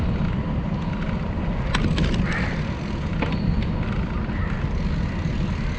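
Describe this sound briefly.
Steady low rumble of wind and road noise on a moving camera travelling along a road.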